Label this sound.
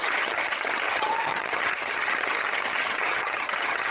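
applause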